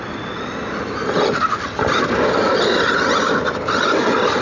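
Radio-controlled monster truck driving across loose dirt: its motor and drivetrain whine, with the tyres scrabbling and scraping in the dirt. It gets louder and rougher about a second in as the truck accelerates.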